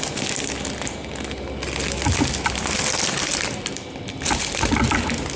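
Thin clear plastic packaging bag crinkling as fingers pick at and pull open its seal, in small scattered crackles that grow busier in the second half.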